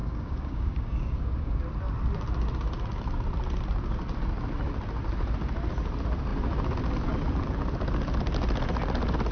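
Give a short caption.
Outdoor seafront ambience: a steady low rumble, typical of wind buffeting the microphone, under the voices of people nearby.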